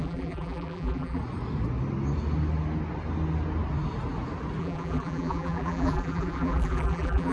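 Steady city street traffic noise. A low engine-like hum swells for about two seconds, starting about one and a half seconds in.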